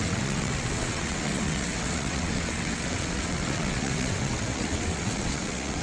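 Steady street noise with a low engine hum from road traffic.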